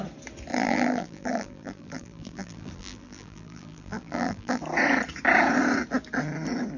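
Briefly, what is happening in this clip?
Micro sheepadoodle puppies play-growling at each other as they mouth and wrestle.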